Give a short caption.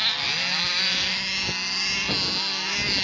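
Several HPI Baja 1/5-scale RC buggies' small two-stroke petrol engines buzzing and revving up and down at once, their pitches rising and falling over each other, with a steady lower drone underneath.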